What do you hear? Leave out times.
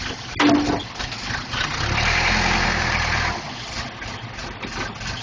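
Case 480C backhoe loader's engine running steadily.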